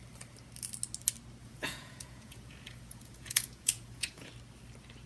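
Crab leg shell being cracked and peeled apart by hand: a scatter of short, sharp cracks and snaps, a few louder ones among quieter crackling.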